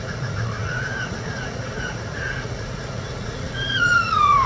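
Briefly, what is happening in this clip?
Backyard chickens calling.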